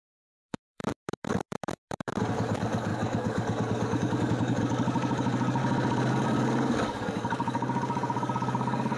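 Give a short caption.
A Royal Enfield Bullet's single-cylinder engine running with its even thumping beat.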